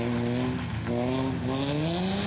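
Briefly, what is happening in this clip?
Rally car engine pulling hard through the gears.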